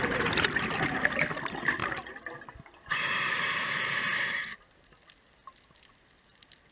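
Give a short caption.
Scuba diver breathing through an open-circuit regulator.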